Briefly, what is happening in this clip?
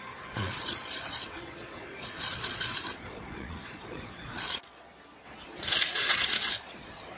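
Stick (arc) welder laying short tack welds on steel.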